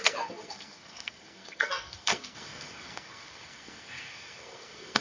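A few scattered clicks and knocks from metal bowls and a small container being handled. There is a short falling squeal right at the start.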